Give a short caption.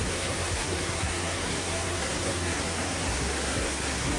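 White water gushing out through a stone dam outlet.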